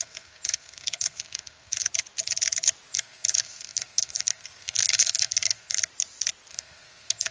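Computer keyboard typing: irregular runs of rapid keystrokes with short pauses between them, cutting off abruptly near the end.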